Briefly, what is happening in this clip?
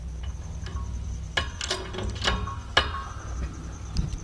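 Scattered metallic clicks and knocks from working a shop press while it pushes the gas block off an AK barrel, over a steady low hum.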